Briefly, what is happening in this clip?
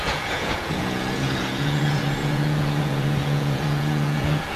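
Saddle-tank steam locomotive hauling its coaches away along the track, the sound fading as it goes.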